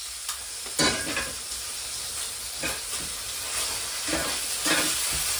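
A few sharp knocks and clatters of plates and utensils over a faint steady hiss.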